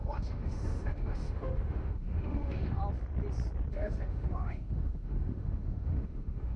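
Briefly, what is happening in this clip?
FPV racing quadcopter's electric motors and propellers whining, the pitch rising and falling quickly with throttle changes over a rush of wind.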